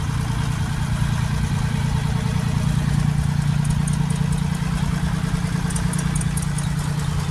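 Vintage tractor engine running steadily as the tractor drives slowly past. Crowd chatter is faint underneath, and a brief high pitched tone comes in at the very end.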